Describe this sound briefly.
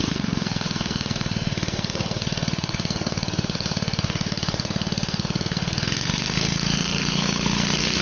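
1949 Bready walk-behind tractor's small engine running steadily as it pulls a disc harrow through soil.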